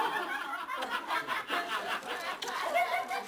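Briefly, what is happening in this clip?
Several people laughing and chuckling at once.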